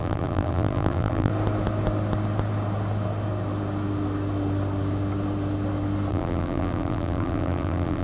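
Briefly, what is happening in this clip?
Pontoon dive boat's motor running with a steady low hum.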